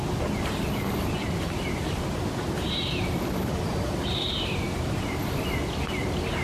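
Birds calling in woodland, with two clearer calls about two and a half and four seconds in and a few short chirps, over a steady low rumble of background noise.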